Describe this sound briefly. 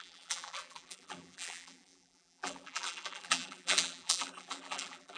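Small metal clicks and rattles of bolts, nuts and washers being handled and started by hand on a steel bracket, left loose rather than tightened.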